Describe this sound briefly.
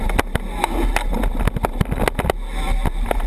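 Mountain bike ridden fast over dirt singletrack, heard from a camera mounted by the front wheel: a steady wind rumble on the microphone, tyre noise, and constant rattling and knocking of the bike over bumps.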